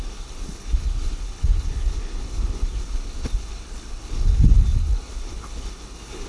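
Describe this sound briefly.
Gusty wind rumbling on the microphone in open air, with faint, indistinct voices.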